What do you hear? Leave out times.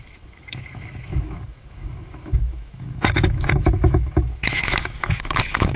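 Kayak being paddled: the paddle dips and splashes water, with scattered sharp knocks, heard from the camera on the bow deck.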